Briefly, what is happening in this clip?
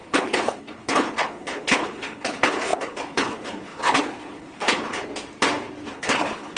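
A steel cleaver chopping banana flower on a wooden chopping board.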